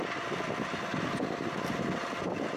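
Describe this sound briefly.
Case Puma tractor's diesel engine running under load while ploughing, the sound rough and uneven.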